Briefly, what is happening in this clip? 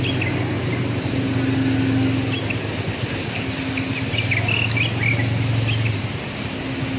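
Outdoor tree-canopy ambience.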